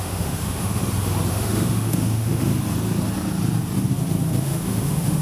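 Steady low rumble of an engine running close by, with no change in pitch.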